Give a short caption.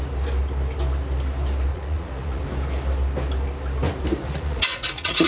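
Kitchen clatter as dishes, pans and utensils are handled and set down.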